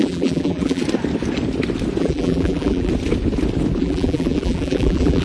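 Hoofbeats of a field of harness-racing pacers on the dirt track: a dense, continuous patter of many hooves behind the mobile starting gate, slowly getting a little louder.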